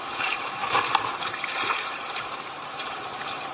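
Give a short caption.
A hooked fish splashing and swirling at the surface of a weedy pond as it is reeled in to the bank.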